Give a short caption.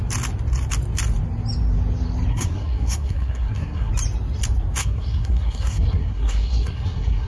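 Rubik's cube being turned by hand: quick irregular plastic clicks in runs throughout.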